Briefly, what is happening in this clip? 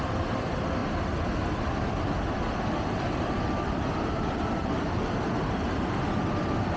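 Steady rushing roar of a dam's flood discharge and the swollen river below it.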